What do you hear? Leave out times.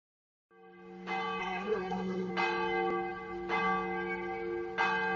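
A large bell tolling.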